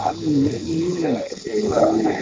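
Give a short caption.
Several low, overlapping moaning voices, each rising and falling, over a steady low drone: the groaning of zombies approaching.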